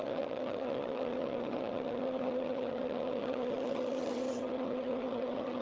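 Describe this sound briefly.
Class 91 electric locomotive pulling away from the platform.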